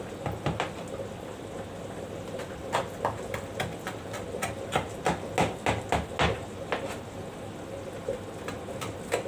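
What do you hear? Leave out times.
Knife scoring soft vegetable dough in a round metal baking tray.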